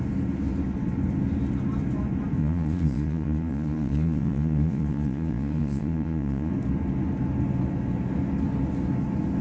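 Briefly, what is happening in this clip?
Inside a Class 158 diesel multiple unit under way: the underfloor diesel engine drones steadily over the rumble of wheels on rail.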